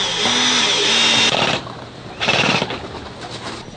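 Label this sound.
power drill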